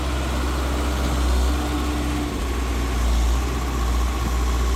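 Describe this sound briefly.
John Deere backhoe loader's diesel engine running steadily.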